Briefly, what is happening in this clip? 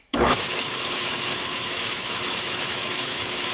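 A few light clicks of hands handling tooling.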